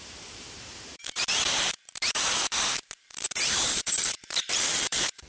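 Drilling holes through square steel tubing: a harsh, hissing grind that starts about a second in, heard in several short chunks broken by abrupt silent gaps.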